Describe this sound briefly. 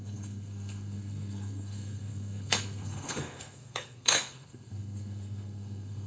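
Kitchen knife cutting sausage on a wooden chopping block.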